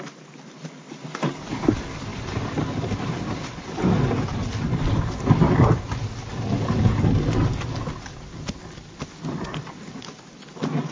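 Horse-drawn sled sliding over bare grass and dirt: a rough rumble with crackling clicks that swells from about one and a half seconds in, is loudest in the middle and eases off near the end.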